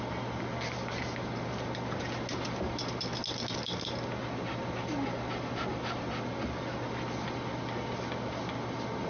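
A poodle shifting and twisting on a steel examination table: a quick run of sharp metallic clicks and jingles about two and a half to three and a half seconds in, over a steady low hum.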